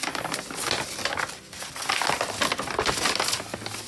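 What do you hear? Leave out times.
Irregular crinkling and rustling of a paper cross-stitch chart from a magazine being handled and shown.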